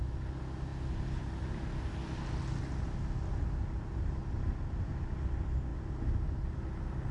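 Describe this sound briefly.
Vehicle driving along a road, heard from on board.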